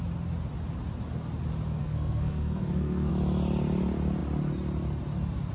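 Street traffic: a motor vehicle's engine running with a low, steady hum that swells louder about halfway through as it passes.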